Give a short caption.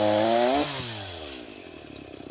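Stock, unported Echo CS-4910 two-stroke chainsaw with a 20-inch bar running flat out while cutting a round off a cherry log, its pitch wavering a little under load.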